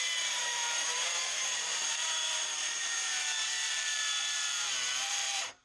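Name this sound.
circular saw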